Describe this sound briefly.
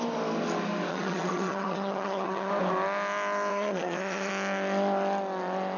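Several race car engines at full throttle around a dirt oval track, their pitch rising as they accelerate and falling as they lift, over and over.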